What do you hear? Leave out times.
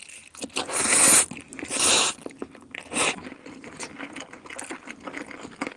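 Close-miked eating sounds: wet chewing and smacking of jjajang noodles and green onion kimchi.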